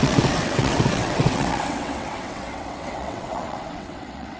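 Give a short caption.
LNER Azuma high-speed train passing close below at speed, a dense rushing rumble of wheels on rail.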